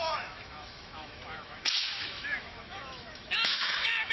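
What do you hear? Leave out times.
Black-powder muskets firing blanks in a reenactment skirmish.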